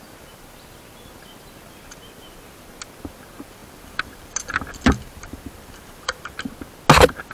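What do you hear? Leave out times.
Clinks and knocks of climbing gear being handled.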